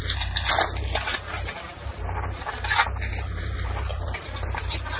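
Trading-card packs and cards being handled: irregular rustling, crinkling and scraping of wrappers and card stock, with sharper crinkles about a second in and again near three seconds. A steady low electrical hum runs underneath.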